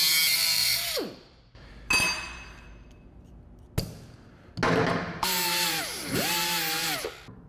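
Small 3-inch grinder with a cut-off wheel cutting through thin steel square tubing. Its high whine runs for about a second and winds down, a sharp metal clink rings out about one and a half seconds in, then the grinder runs again for about two and a half seconds, dipping in pitch once, before spinning down.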